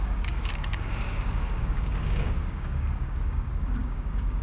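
Light metallic clicks and clinks of a wrench and locking pin against the hub of a rotary wire brush as it is tightened onto a trimmer head, over a steady low rumble.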